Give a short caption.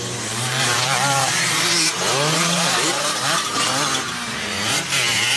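Several motocross dirt bikes racing, their engines revving up and down, with pitches rising and falling and overlapping one another.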